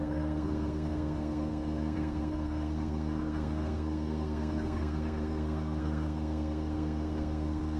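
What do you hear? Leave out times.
Light aircraft's piston engine and propeller droning steadily at constant power in level flight.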